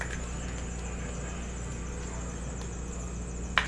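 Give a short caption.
Trading cards being handled on a table: a few faint taps and clicks.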